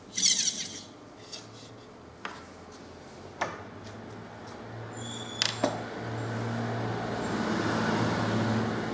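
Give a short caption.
Handling noises from a pancake electric motor being put together.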